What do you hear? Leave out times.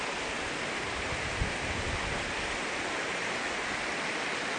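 River rapids rushing over rocks: a steady, even rush of white water.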